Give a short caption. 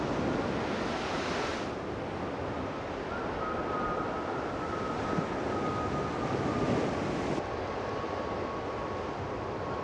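Storm wind over a rough sea: breaking waves and wind making a steady rushing noise.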